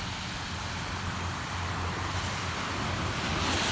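Ocean surf washing onto a sandy beach, growing louder near the end as a wave breaks, over a low steady rumble.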